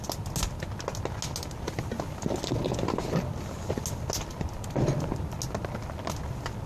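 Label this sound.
rustling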